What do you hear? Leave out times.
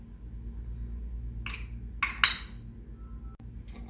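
African grey parrot moving about its metal cage, making a few short, sharp clicks and clinks, the last of four in quick succession the loudest.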